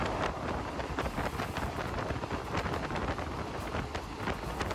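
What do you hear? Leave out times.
Passenger train running, heard from inside a third-class carriage: a steady rushing rumble with irregular rattles and clicks from the wheels and carriage, and wind buffeting the microphone.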